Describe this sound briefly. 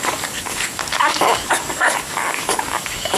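Newborn chocolate Labrador puppies suckling at their mother, giving short, irregular squeaks and wet suckling noises.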